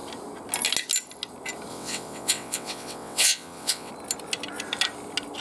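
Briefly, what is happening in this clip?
Irregular small metallic clicks and taps of brass fittings being handled and screwed in on a 3/4-inch Maxitrak Allchin model steam traction engine, as its safety valve is refitted to the filled boiler.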